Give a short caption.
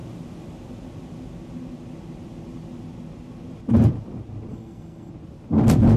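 Steady airflow noise inside the cockpit of a Pipistrel Taurus motorglider gliding in low with its motor stowed.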